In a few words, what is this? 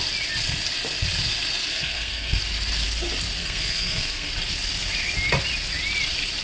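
frying food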